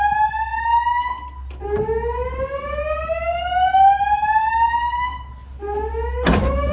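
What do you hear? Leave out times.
Fire alarm speakers (System Sensor SPSR/SR speaker strobes) sounding a rising whoop evacuation tone between voice announcements.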